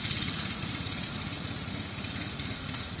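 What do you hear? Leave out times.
Small go-kart engine running steadily as the kart is driven slowly around, under a steady high-pitched hiss.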